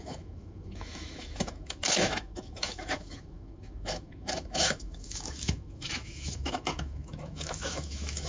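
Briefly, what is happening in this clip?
Cardboard shipping box being opened by hand.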